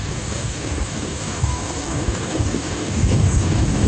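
Steam showman's road locomotive running while standing, with a low irregular rumble and a steady hiss.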